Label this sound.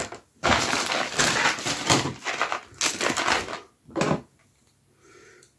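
plastic packaging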